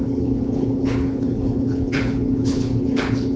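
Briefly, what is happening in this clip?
A steady electrical hum of several fixed tones, with many scattered short clicks and soft taps at irregular intervals.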